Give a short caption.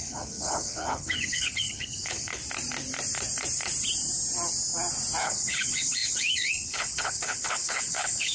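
Javan myna calling: a fast run of harsh clicking, chattering notes with a few short whistled glides, over a steady high-pitched insect drone.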